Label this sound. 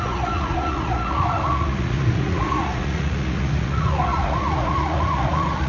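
siren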